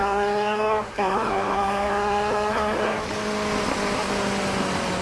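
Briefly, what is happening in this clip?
Kawasaki Z900's inline-four engine under acceleration, heard from the rider's seat with wind rush.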